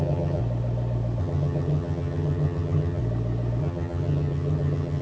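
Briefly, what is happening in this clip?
2010 Shelby GT500's stock supercharged 5.4-litre V8 idling steadily after a cold start. It is heard first from inside the cabin.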